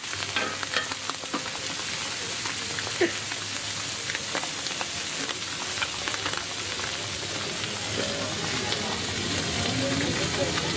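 Chicken thighs with rosemary and garlic sizzling on a hot flat-top griddle: a steady hiss with scattered crackles of spitting fat.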